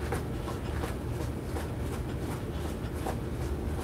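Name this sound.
footsteps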